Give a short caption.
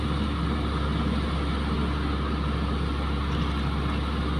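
Caterpillar tracked excavator's diesel engine running steadily as it digs soil.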